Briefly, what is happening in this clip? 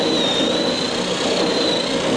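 Cordless drill boring into a car door's sheet steel in several stop-start runs, drilling out spot welds.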